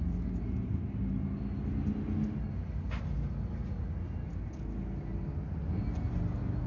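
Steady low background rumble with a faint hum, like a motor or road traffic.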